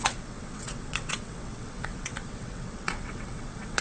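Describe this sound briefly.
Small plastic stacking cups clicking and clacking against each other as they are stacked and unstacked by hand, in irregular sharp clicks.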